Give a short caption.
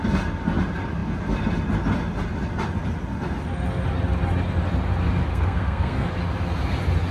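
Vintage tram running along its track: a steady rumble with sharp clicks as the wheels pass over rail joints.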